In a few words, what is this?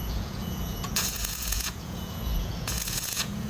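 arc welder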